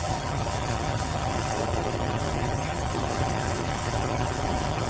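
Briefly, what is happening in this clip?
A steady, high-pitched chorus of crickets chirring in the meadow grass.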